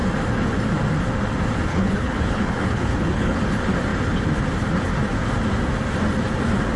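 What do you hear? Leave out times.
Steady road, tyre and engine noise inside a car cabin cruising at motorway speed, with a faint steady hum.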